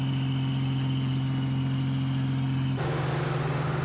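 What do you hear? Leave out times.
Jeep Cherokee engines revving up and held at high revs under heavy load while towing a stuck pickup out of soft sand on recovery straps.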